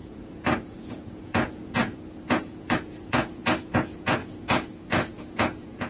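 Chalk tapping on a blackboard as a Chinese character is written stroke by stroke: a string of short, sharp clicks, irregularly spaced at about two or three a second.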